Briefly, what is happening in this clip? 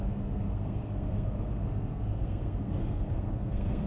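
Alexander Dennis Enviro 300 single-decker bus on the move: a steady diesel engine drone under road rumble, with the engine note shifting a few times as the bus speeds up and eases off.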